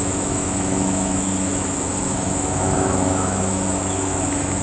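Steady high-pitched chorus of crickets or other singing insects. A low steady hum runs underneath.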